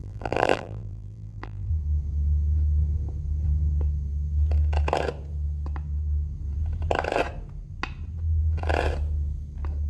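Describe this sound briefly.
Carving gouge digging into a mulberry wood blank.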